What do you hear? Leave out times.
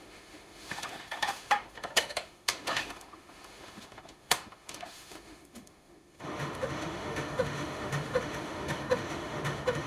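Clicks and knocks of wiring being handled and connected.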